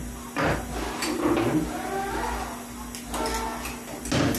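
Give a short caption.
Steel automatic-transmission parts (clutch drums and gear sets) set down and shifted on a workbench, giving scattered metal clunks and scrapes.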